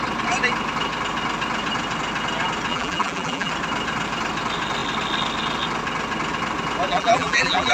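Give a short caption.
Crane truck's engine idling steadily while its hook is lowered to the boat.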